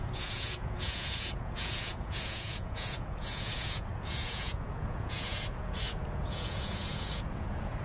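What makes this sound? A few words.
aerosol spray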